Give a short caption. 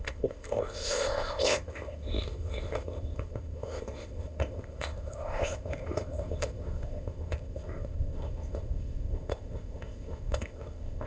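Close-miked chewing and biting of a meal eaten by hand, with many small wet mouth clicks throughout.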